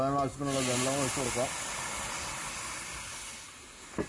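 Water poured from a steel vessel into a wide aluminium pot of chopped vegetables: a steady splashing hiss that fades out near the end. A person speaks briefly over the start.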